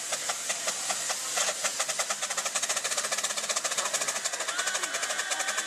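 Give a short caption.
Foden steam wagon chuffing fast and evenly.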